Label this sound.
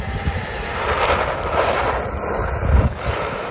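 RC car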